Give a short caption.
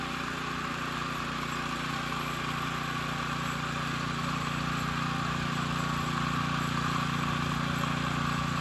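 Walk-behind tractor (motoblock) engine running steadily under load as it ploughs a potato bed. It grows gradually louder as the machine comes closer.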